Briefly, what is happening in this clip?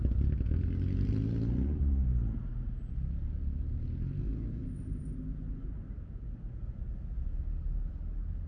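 Road traffic.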